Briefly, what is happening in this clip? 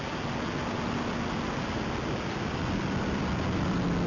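Wind rushing over the onboard microphone of a drag car as it rolls along at low speed.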